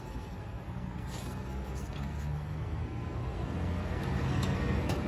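A motor vehicle's engine running, a steady low rumble that slowly grows louder, with a few light clicks and rustles of packing paper as a clutch is handled in its cardboard box.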